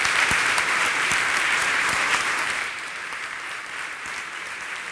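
Audience applauding, loud at first and easing to a lower level about three seconds in.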